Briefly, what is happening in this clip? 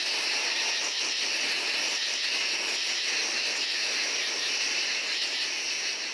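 Night chorus of crickets and katydids.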